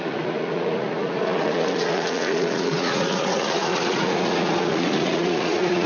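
Stock car racing engines running hard at speed, growing louder from about one and a half seconds in as the cars come past.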